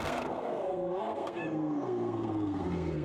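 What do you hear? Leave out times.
Tuned 800 hp Nissan GT-R, twin-turbo V6 through a Capristo exhaust, idling with a pulsing beat.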